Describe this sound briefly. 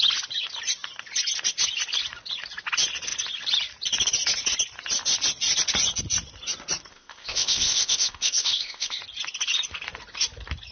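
A flock of budgerigars chirping and chattering, a dense, continuous stream of rapid high chirps.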